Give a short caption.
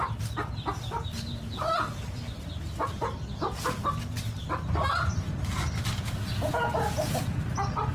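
Chickens clucking again and again.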